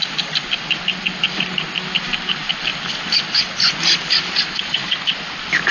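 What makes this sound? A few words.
puppy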